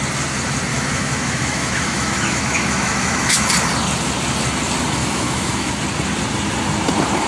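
Cadillac Fleetwood Brougham's engine running steadily, a low even hum. Two sharp clicks come about three and a half seconds in, and one more near the end.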